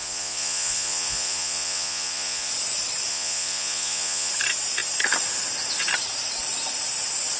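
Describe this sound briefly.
Steady, high-pitched chorus of rainforest insects.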